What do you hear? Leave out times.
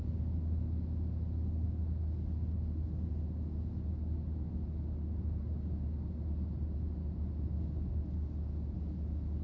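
Steady low rumble of a car driving at highway speed, heard from inside the cabin: tyre, road and engine noise.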